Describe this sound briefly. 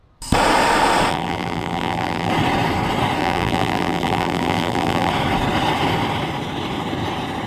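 A few light clinks of metal bars in a ceramic crucible.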